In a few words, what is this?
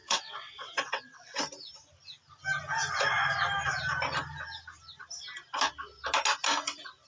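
rooster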